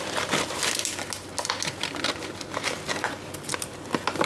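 Paper and thin plastic packaging crinkling as a coin in a clear plastic capsule is unwrapped by gloved hands, with irregular sharp crackles throughout.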